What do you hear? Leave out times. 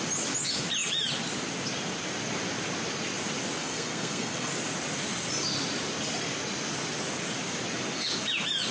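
Rainforest ambience: a steady high insect drone under scattered bird chirps and calls.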